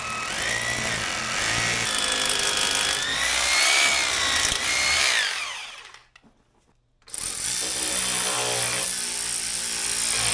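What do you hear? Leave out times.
A few light taps and clicks as plastic line-set cover pieces are fitted.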